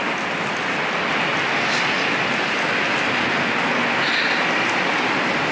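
Steady city street ambience: a constant hum of road traffic.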